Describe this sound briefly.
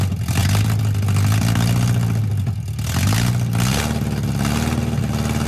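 Rebuilt Volvo B20 inline four-cylinder engine with twin SU HS6 carburettors running on its first start, with no exhaust pipes fitted.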